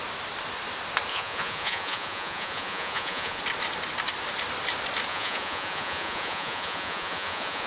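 Steady hiss of rain, with scattered light clicks and taps from small hand tools loosening the metal hose clamps on a car's intake pipe.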